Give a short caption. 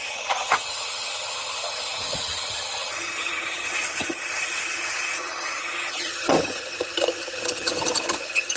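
Gas torch flame hissing steadily while it heats a soldered fitting to loosen it.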